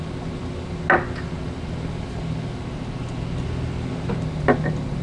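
Two sharp clicks from handling small metal vaping gear (a rebuildable dripping atomizer and a dropper bottle of e-liquid), one about a second in and a smaller one near the end, over a steady low hum.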